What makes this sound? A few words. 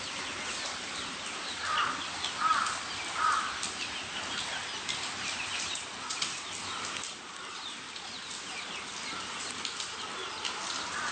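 guinea pig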